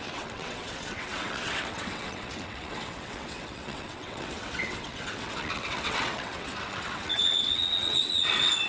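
Freight cars of a CSX manifest train being shoved past, their wheels rolling on the rail with a steady rumble. About six and a half seconds in, a wheel starts to squeal with a high steady tone, which drops to a lower pitch near the end.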